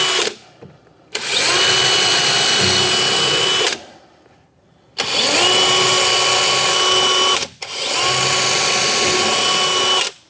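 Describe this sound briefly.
DeWalt 20V cordless drill driving screws through particleboard cabinet sides to join them.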